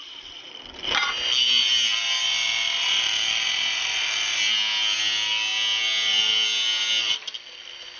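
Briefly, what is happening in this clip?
Ryobi 18V brushless cordless angle grinder with a cutoff wheel cutting through quarter-inch-thick steel tubing in three long passes. Each pass ends with the grinder's whine falling away as the wheel spins down. In the gaps there are scattered clicks and knocks.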